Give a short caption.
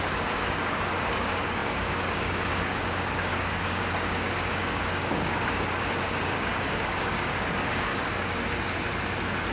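A steady machinery hum with a broad rushing noise, unchanging throughout.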